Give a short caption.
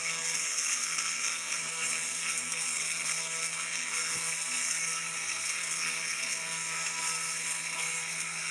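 Spindle of a kit-built CPC-RC55 desktop CNC engraving machine running and carving wood: a steady high whine over a dense cutting hiss.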